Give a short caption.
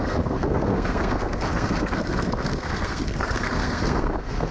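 Wind rushing over the microphone of a camera on a mountain bike descending a trail, with a constant clatter of small knocks from the bike over rough ground.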